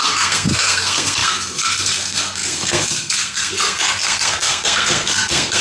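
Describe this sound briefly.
A fork beating egg and sugar in a glass bowl: rapid, steady clinks and scrapes of the metal against the glass.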